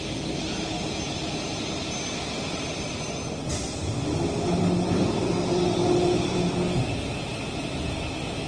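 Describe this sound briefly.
Steady industrial noise of woodworking shop machinery running.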